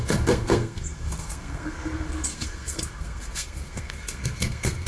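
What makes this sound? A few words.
hammer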